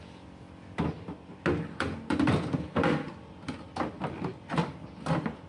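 A small welding machine and its cables knocking and clunking against the steel bottom bin of a tool box trolley as they are pushed in and shifted around. About a dozen sharp bumps follow one another from about a second in.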